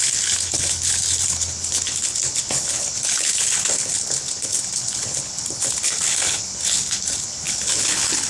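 Paper wrapper crinkling and rustling as it is folded and creased by hand around a bar of soap, a steady run of many small crackles that thickens for a few seconds midway.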